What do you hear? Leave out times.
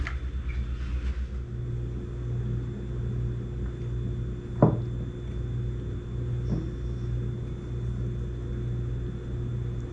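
A steady low mechanical hum.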